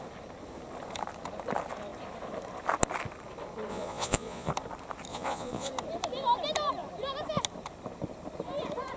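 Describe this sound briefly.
Young soccer players shouting and calling to each other on the pitch.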